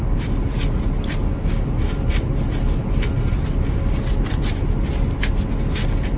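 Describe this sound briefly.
Sandpaper worked by hand over a hard plastic e-brake handle to smooth out bite damage, in short, irregular rasping strokes.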